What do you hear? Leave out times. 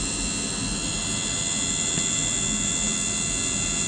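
Ultrasonic cleaning bath running while a small pump circulates water through a bottle standing in the bath: a steady hiss and churn of water with several steady high tones.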